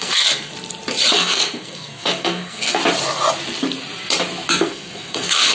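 Spatula scraping round a metal kadai as boiled jackfruit pieces and masala are gently turned over, in short strokes about once a second, with the masala sizzling underneath.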